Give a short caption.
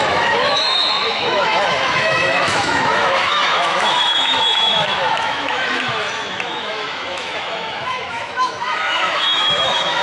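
Gymnasium sounds of a volleyball match: many voices of players and spectators chattering and calling out, sneakers squeaking on the court, and the thuds of a volleyball being hit and bounced.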